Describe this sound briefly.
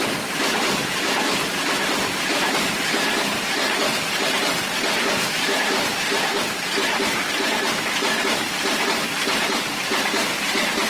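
Paper creasing and folding line running: an R50/14 creasing machine fed by a Baumfolder high-pile feeder passes sheets straight into a Heidelberg Ti 56 folder. Its strokes make an even, rapid clatter over a steady hiss.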